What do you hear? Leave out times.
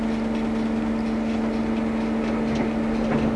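Inside a moving passenger train carriage: a steady rolling rumble with a constant electrical hum.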